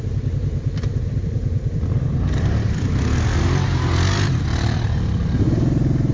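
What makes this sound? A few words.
ATV engine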